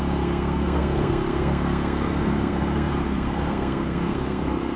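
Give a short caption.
ATV engine running under way, its pitch stepping up and down with the throttle.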